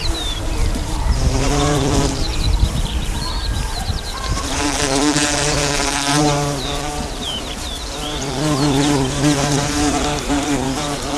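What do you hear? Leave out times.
Bumblebee buzzing in flight.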